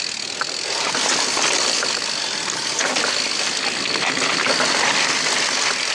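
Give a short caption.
Mountain bike rolling fast down a dirt singletrack: tyre noise over dirt and roots with frequent clicks and rattles from the bike, and wind rushing over the bike-mounted camera.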